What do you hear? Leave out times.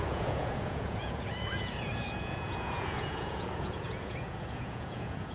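Low outdoor rumble that slowly fades away.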